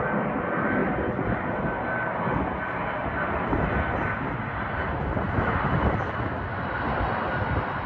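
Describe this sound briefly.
Airliner flying overhead.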